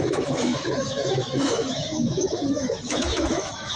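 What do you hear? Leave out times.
Domestic pigeons cooing at a low level.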